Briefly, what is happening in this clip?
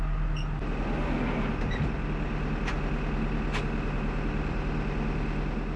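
HEPCO HLB95B backhoe loader's diesel engine running steadily, heard from inside the cab.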